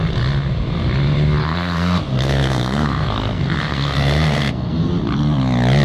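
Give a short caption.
Racing quad bikes' engines at full throttle, the pitch climbing and falling again and again as the riders accelerate, shift and back off through the corners, with more than one machine running at once.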